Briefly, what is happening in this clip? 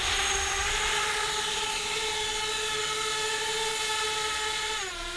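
Small FPV quadcopter's brushless motors spinning up to a steady high whine.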